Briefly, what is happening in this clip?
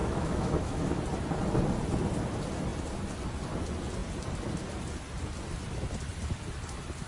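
Heavy rain pouring down with low rolling thunder that swells and fades.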